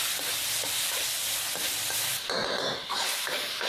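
Chicken pieces stir-frying in a wok over high heat: a loud sizzle, with a metal spatula scraping and clicking against the pan. The sizzle eases a little past halfway.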